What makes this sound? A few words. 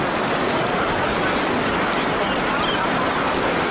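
ambience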